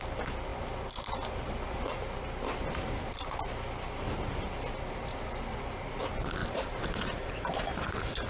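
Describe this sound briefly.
Close-up crunching and chewing of crisp fried vegetable chips.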